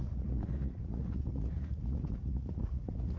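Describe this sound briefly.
Wind buffeting a helmet-mounted action camera's microphone with a heavy rumble, while a horse canters along a dirt trail and its hoofbeats thud through it.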